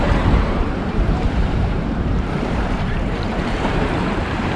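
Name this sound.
ocean waves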